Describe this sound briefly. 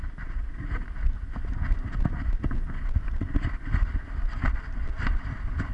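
Continuous low rumble with irregular knocks from a GoPro camera strapped to a moving dog's harness, jostled by the dog's movement.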